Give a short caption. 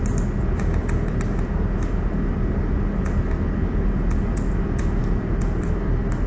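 Scattered light clicks, some in quick little clusters, over a steady low hum.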